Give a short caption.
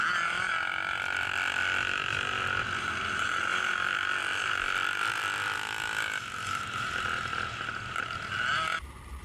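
Racing motorcycle engines running and revving.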